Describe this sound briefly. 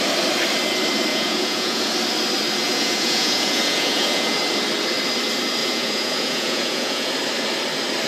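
A Hoover carpet and upholstery shampoo vacuum running steadily as a loud rush with a faint high whine, its clear upholstery tool drawing dirty cleaning solution out of cloth car-seat fabric.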